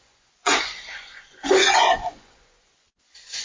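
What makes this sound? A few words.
spatula in wok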